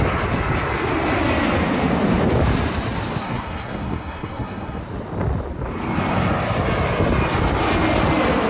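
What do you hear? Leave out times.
Twin turbofan engines of a British Airways Airbus A320-family airliner on final approach, passing low overhead with gear down. A loud rushing engine noise carries a whine that drops in pitch as the jet goes over.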